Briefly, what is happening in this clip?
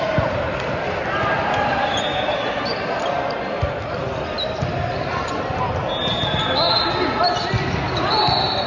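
Echoing sports hall during a volleyball match: sneakers squeak briefly on the court floor again and again, balls thud, and players' and spectators' voices call out over the hall's reverberation.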